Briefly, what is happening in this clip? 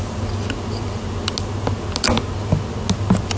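Fingers tapping on a smartphone held close to the microphone.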